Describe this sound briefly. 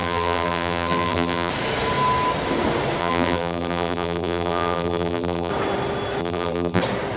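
Steady hum and hiss of car-factory machinery, with faint steady whining tones from moving equipment.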